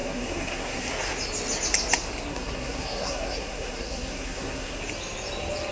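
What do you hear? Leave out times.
A few short, faint animal calls over a steady outdoor background hiss and hum, with scattered sharp clicks.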